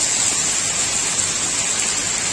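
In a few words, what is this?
rain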